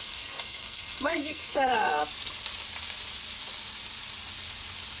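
Fried rice with ham and frozen mixed vegetables sizzling steadily in a wok. A brief voice sound breaks in about a second in.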